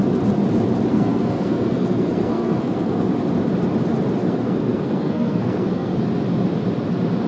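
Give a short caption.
Automatic car-wash air dryers blowing on the car, heard from inside the cabin as a steady low rush of air: the "big wind" drying stage of the wash.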